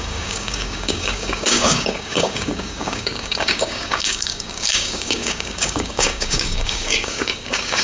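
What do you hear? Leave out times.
Close-miked eating.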